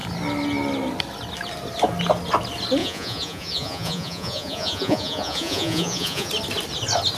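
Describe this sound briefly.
Birds chirping.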